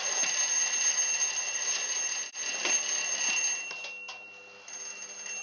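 An electric bell ringing continuously, with a short break about two seconds in, a weaker stretch near the end, then a last burst before it stops.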